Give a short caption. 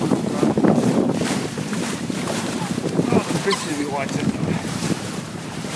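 Wind buffeting the microphone over the rush of water along a sailboat's hull while under sail, swelling and easing in gusts.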